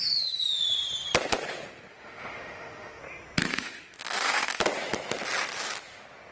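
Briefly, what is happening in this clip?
A 24-shot 500-gram consumer fireworks cake firing.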